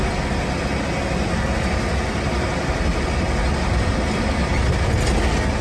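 Inside the saloon of a preserved M-registered single-deck bus under way: a steady low engine drone with road and body noise.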